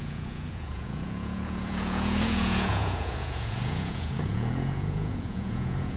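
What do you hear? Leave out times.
Quad bike (ATV) engine running and revving up and down as it drives through water, with loud rushing splashes of spray.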